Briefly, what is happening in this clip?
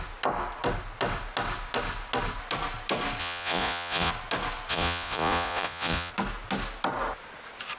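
Hammer driving nails into wooden boards.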